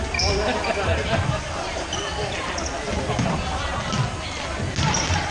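Floorball match play in a large sports hall, echoing: repeated thuds of players' feet on the court floor, scattered stick-and-ball clacks with a sharp one about four and a half seconds in, and players' short shouts.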